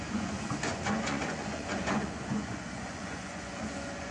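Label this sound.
excavator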